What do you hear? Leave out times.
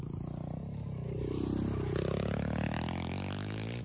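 Small oil-cooled 140cc dirt bike engine revving up and down as the bike rides around.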